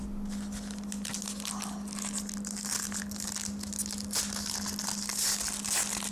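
Foil trading-card pack wrapper crinkling and crackling as it is handled and torn open, sparse at first and dense from about two and a half seconds in, over a steady low hum.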